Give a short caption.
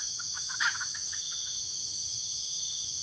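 A steady, high-pitched chorus of forest insects, with scattered short bird calls.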